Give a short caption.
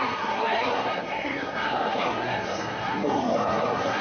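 Crowd chatter.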